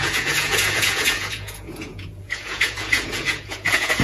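Plastic shaker bottle with a mesh mixing insert being shaken hard, the shake sloshing and splashing inside in quick repeated strokes.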